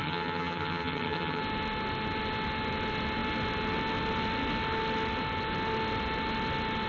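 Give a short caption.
An RC plane's motor and propeller, heard from a camera mounted on the Striker model.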